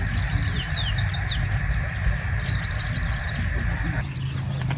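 Outdoor nature sounds: a steady high-pitched insect trill, with many short, falling bird chirps over it. The trill stops abruptly about four seconds in.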